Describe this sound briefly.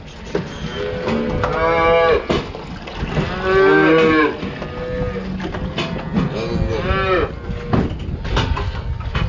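Holstein calves mooing.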